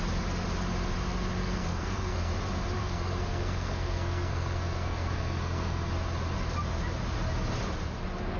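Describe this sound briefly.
MSRTC bus engine running steadily under way, heard from inside the bus.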